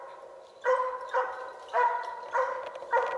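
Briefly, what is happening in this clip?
Russian hound baying as it runs a hare's trail.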